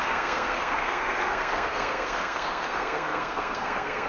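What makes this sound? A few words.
applause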